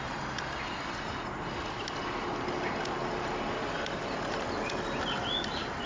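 Evening lakeside ambience: a steady high hiss over a low rumble, with scattered faint clicks and a few short bird calls near the end.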